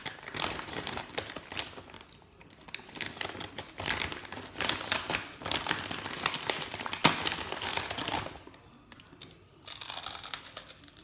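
Thin clear plastic bag crinkling in irregular stretches as a hand rummages in it and pulls out puffed crackers, with a short lull about two-thirds through and a sharp crunch near the end as a cracker is bitten.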